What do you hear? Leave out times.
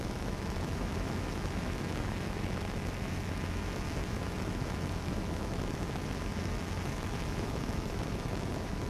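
Small multirotor drone's electric motors and propellers running steadily, heard from the camera on the drone itself: a loud buzzing whine whose pitch drifts slightly as it flies.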